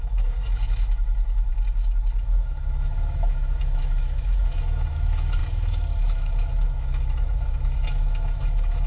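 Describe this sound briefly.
Polaris RZR 900 side-by-side's 875cc twin-cylinder engine running at low trail speed, heard from inside the cab.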